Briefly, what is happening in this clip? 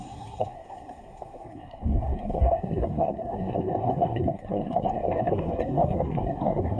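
A diver breathing underwater through a scuba regulator.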